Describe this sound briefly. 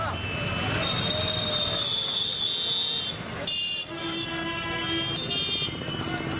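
Busy bus-stand street noise: several vehicle horns honking again and again, some as long held blasts, over running engines and the chatter of a crowd.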